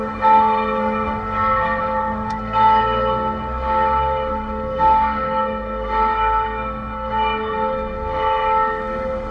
Brussels, Altitude 100, the bells.
PCM D50 internal mics.